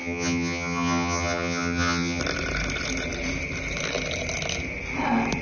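Water poured from a metal pan into a glass mug of butterfly pea flowers, a splashing, filling pour that picks up about half a second in and tails off near the end.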